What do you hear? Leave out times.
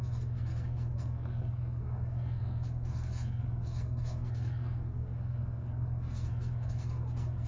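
Felt-tip marker writing on paper: a run of short scratchy strokes as letters are written. A steady low hum runs underneath and is louder than the strokes.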